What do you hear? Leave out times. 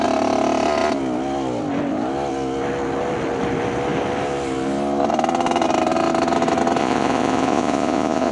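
Motocross bike engine revving hard, its pitch rising and falling with the throttle.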